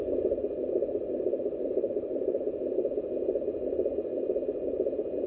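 Electric hydraulic pump of a model dump truck running steadily as the ram raises the tipper bed, a dense, even whirring hum.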